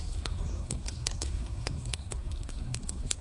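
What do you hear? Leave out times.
Campfire crackling: irregular sharp pops and snaps over a low steady rumble.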